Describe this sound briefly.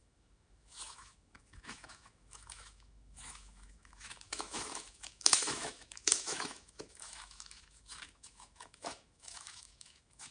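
Glittery store-bought slime being handled, pulled from its tub and stretched by hand, making irregular sticky tearing and crackling sounds with short pauses between them.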